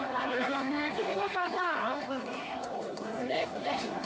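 A dense crowd of many voices talking and calling out over one another.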